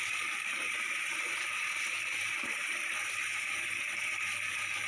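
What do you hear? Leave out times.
Tap water running steadily into a plastic tub, with intermittent splashing as clothes are rinsed by hand. A steady low hum sits underneath.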